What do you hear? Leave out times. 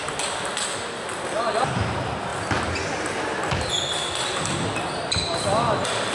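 Table tennis ball being struck by bats and bouncing on the table during rallies: short, sharp clicks at irregular intervals.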